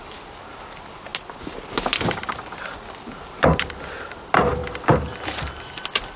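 Compost being dug and tossed by hand with a long-handled shovel onto a load in a truck's aluminium-sided cargo bed: a run of about seven sharp knocks and scrapes, the two loudest near the middle.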